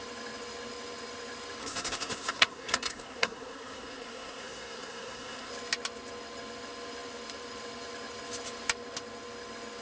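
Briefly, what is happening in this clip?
Aerosol spray paint can hissing in two short bursts.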